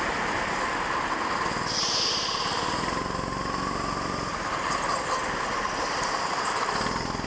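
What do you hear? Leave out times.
Go-kart engine running close by.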